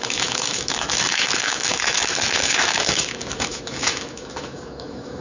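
The wrapper of a 2021 Topps Series 1 baseball card pack being torn open and crinkled by hand for about three seconds, then only faint handling sounds.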